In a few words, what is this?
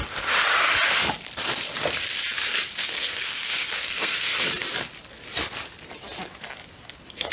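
bubble wrap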